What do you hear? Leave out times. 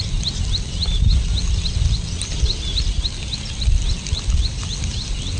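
Outdoor ambience by a stream.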